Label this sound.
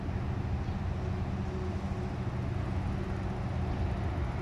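traffic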